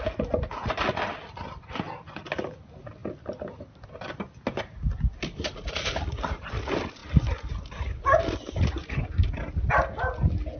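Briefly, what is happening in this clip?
Boxer dog playing with a black plastic plant pot, pushing and dragging it so it scrapes and knocks over brick paving and gravel.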